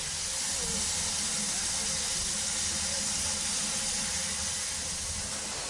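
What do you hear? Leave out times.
Steam locomotive letting off steam.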